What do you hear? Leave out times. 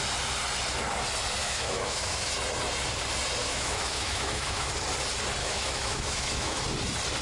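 Pressure-washer wand spraying a semi tractor's cab and wheels: a steady hiss of spray over the low, steady run of an engine.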